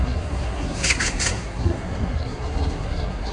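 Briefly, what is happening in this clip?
Steady rushing of shallow stream water over stones, with a low wind rumble on the microphone.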